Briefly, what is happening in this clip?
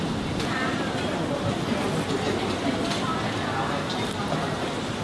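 Busy restaurant ambience: a steady background noise with other diners' indistinct chatter, and a few light clinks of a metal fork and spoon against a ceramic plate.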